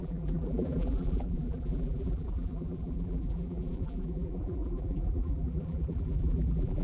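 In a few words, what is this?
car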